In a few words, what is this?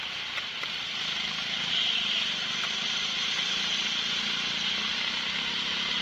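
go-kart engine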